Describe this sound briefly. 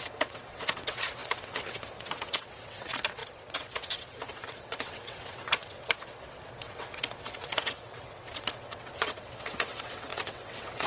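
Northern tamandua breaking into a termite nest with its claws and snout while feeding.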